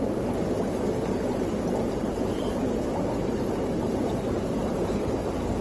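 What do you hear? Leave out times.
Steady rushing water noise from a guppy tank, even and unchanging throughout.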